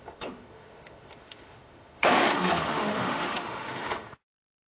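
Electric starter cranking the Yanmar YM1401D tractor's three-cylinder diesel, which is being restarted after air was bled from its fuel filter and injector lines. A few light clicks come first, then the cranking starts suddenly about two seconds in and cuts off abruptly about two seconds later.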